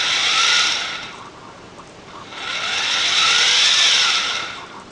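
Small RC servo whirring in two sweeps, each one to two seconds long, its pitch rising and then falling: the tail servo of a CopterX 450 Pro helicopter moving the tail rotor pitch back and forth.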